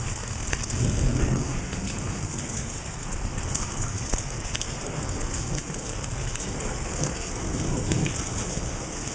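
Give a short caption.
Steady rain pattering during a thunderstorm, with a low rumble underneath that swells a few times.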